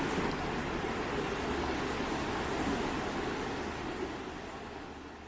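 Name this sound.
stream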